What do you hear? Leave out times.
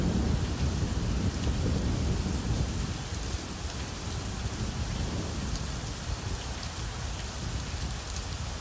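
Heavy rain falling steadily on wet ground, with rolling thunder.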